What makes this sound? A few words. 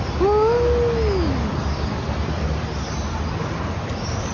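cat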